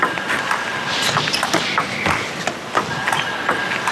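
Table tennis ball clicking off the bats and the table in a rally, about three sharp clicks a second.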